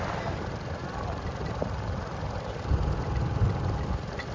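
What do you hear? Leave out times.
Steady low rumble of a moving vehicle, with wind buffeting the microphone.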